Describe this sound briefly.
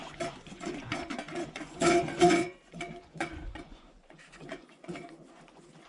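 Huskies eating and licking from stainless-steel bowls on metal stands.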